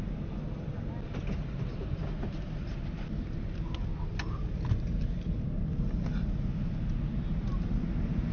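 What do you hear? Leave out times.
Steady low rumble of airport apron and aircraft noise heard from the gate and jet bridge, with a few scattered knocks and faint background voices.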